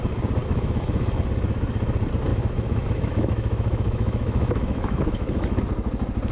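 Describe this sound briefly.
Off-road vehicle engine running steadily at low, light-load revs on a downhill trail.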